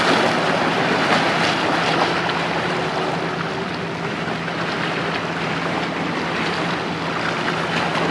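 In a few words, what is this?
waves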